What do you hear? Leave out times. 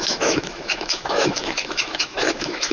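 People chewing and eating food close to the microphone: a dense run of small, irregular mouth clicks.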